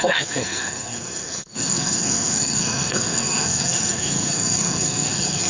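Steady, high-pitched chorus of insects, shrilling without a break, with a brief gap about one and a half seconds in.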